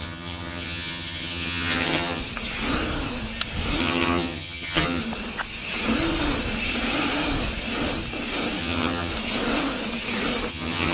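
Knobby mountain-bike tyres humming on pump-track asphalt, the hum rising and falling in pitch over and over as the bike speeds up and slows through the rollers. Wind rumbles on the microphone, and a sharp knock comes about five seconds in.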